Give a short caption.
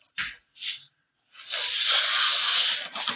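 A child blowing up a latex balloon by mouth: a long breathy blow into the balloon, a couple of short quick breaths.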